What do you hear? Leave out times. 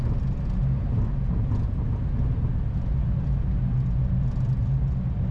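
Steady low rumble and hum inside a Boeing 737-800 cockpit, its engines and air systems running.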